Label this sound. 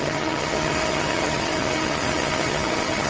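drone motor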